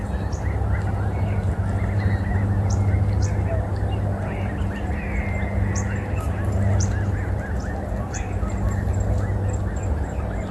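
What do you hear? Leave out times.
Black swan cygnets and their parent grazing on grass, with soft waterfowl calls and scattered light ticks over a steady low hum.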